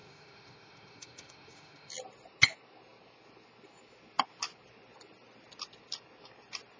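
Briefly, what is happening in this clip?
Light, scattered clicks and taps from handling an Elgin pocket watch, fingers and metal case knocking as it is turned over.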